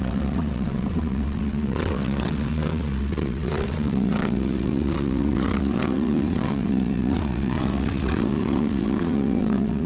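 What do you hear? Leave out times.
ATV engine running as it rides, its pitch rising and falling with the throttle.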